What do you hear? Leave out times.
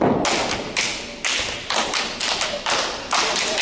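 Step team stepping in rhythm.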